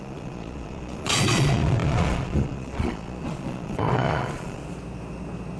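Metal kitchen utensils clattering as they are picked through in an open drawer, then heavier knocks, the loudest about four seconds in, as the drawer is shut.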